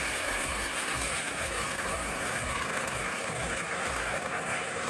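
Small electric blender running steadily at full speed, its blades churning a wet spice paste of chilies, shallots and garlic with water into a fine paste.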